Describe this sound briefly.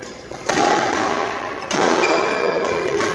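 Impacts from badminton play echoing in a large indoor hall.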